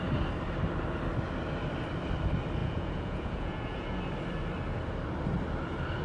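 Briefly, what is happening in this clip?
Steady low engine rumble across the harbour water as a large bulk carrier moves past with a tug in attendance.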